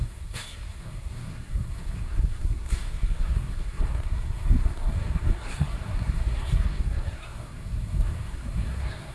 Fill pavement engineering, Binaural recordings, Sony PCM D50 + Soundman OKM II
Taipei City, Taiwan, 28 October 2013